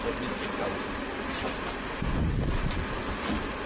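Cardboard saree boxes and plastic-wrapped packets being handled and shifted, with a few short crinkles and a louder scuffing shuffle a little past halfway, over a steady low background rumble.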